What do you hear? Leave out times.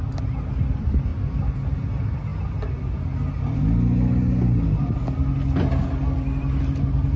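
Car engine idling steadily.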